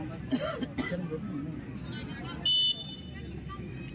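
Spectators chattering along the touchline, cut through about three seconds in by one short, high whistle blast lasting about a quarter of a second, the loudest sound here.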